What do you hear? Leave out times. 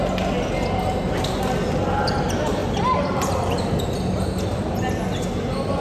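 Badminton play echoing in a large indoor hall: repeated sharp racket hits on the shuttlecock, a few short squeaks of court shoes on the floor, and a background hubbub of players' voices.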